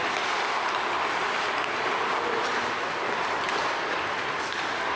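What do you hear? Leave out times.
Ice hockey practice on an indoor rink: a steady wash of skate blades on the ice and players' voices, with frequent short sharp clacks of sticks and pucks and pucks striking the boards, ringing in the large hall.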